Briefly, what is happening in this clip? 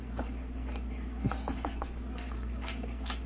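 A person chewing and eating tteokbokki close to the microphone.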